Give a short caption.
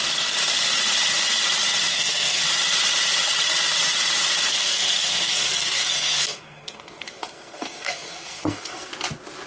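Super 8 film camera running its motor and film transport: two short steady whirring runs, a few clicks.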